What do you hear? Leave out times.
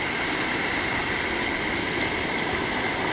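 Stream water rushing steadily over rock ledges and small cascades.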